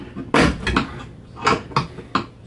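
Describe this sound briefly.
Metal clinking, knocking and scraping as a screwdriver pushed through the pull ring of a sealed metal ammunition tin is levered and twisted to tear its rip-off top open. The knocks come irregularly, with quieter stretches between.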